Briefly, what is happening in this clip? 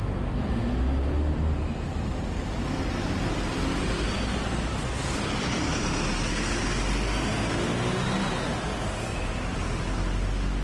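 City street traffic.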